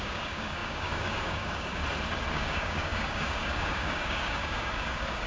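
Mixed freight train cars rolling past on the rails, a steady low rumble and rolling noise that swells slightly about a second in, heard through a dashcam inside a parked vehicle.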